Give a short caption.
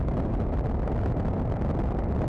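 Wind buffeting the microphone in the open cockpit of a Quik GT450 flexwing microlight in cruise flight, with its Rotax 912 engine and propeller running steadily underneath. Loud and rough, swelling in gusts several times.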